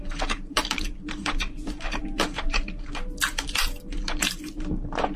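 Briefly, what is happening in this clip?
Close-miked ASMR chewing of spicy braised seafood (haemul-jjim): a steady run of irregular sharp crunches and mouth clicks.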